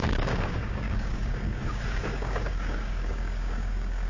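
Vehicle driving through a snowstorm: a steady, heavy low rumble under a haze of noise. It gets suddenly louder with a rush of noise right at the start.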